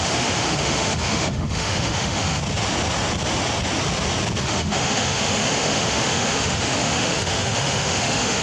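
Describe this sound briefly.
Loud, steady rush of floodwater spilling over a curved concrete dam spillway and cascading down its stepped side channel into a churning basin: the reservoir is overflowing.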